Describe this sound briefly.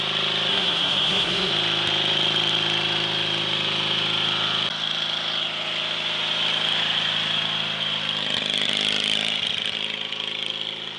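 Lawn tractor's small engine running steadily as the tractor spins its chained rear wheels through mud and snow, its level swelling and easing slightly now and then.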